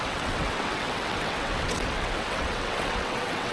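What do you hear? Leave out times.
Steady rush of a fast mountain river running over rocks and rapids, with a few faint ticks on top.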